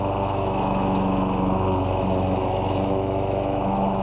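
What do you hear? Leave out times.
Craftsman 917 walk-behind mower's 7 hp Briggs & Stratton single-cylinder engine running steadily while mowing grass.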